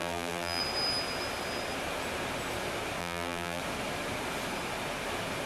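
Cabin noise heard from the rear of a NJ Transit NABI 40-SFW bus, with its Cummins ISL9 diesel engine running and the bus rolling slowly. A brief high-pitched squeal comes about half a second in.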